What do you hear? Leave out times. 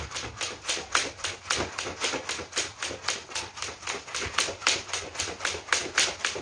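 Skipping rope: the rope ticks against a wooden floor on every turn in a fast, even rhythm.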